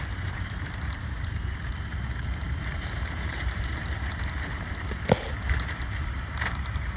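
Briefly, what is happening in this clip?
Wind buffeting the microphone.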